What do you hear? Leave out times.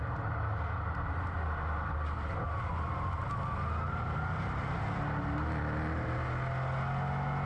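Dirt modified's GM 602 crate small-block V8, heard from inside the cockpit. It runs hard throughout, rising in pitch again and again as it accelerates and falling back as it eases off.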